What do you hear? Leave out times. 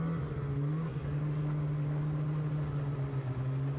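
Snowmobile engine running steadily under the rider.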